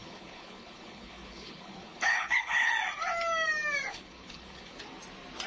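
A rooster crowing: one loud crow about two seconds in, lasting nearly two seconds and dropping in pitch at its end, then a second, quieter crow starting near the end.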